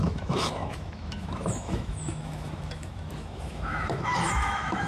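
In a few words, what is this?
rooster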